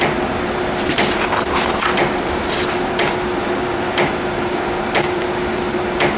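A clock ticking faintly and evenly, about once a second, with a cluster of paper rustles and clicks from book pages being turned around one and a half seconds in. A faint steady hum sits underneath.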